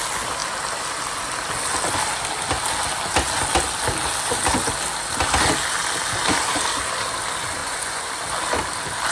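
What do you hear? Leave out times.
Chicken and spinach sizzling steadily in hot oil in a frying pan.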